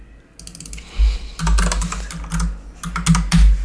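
Typing on a computer keyboard: a quick run of keystrokes lasting about three seconds, with one louder key press near the end.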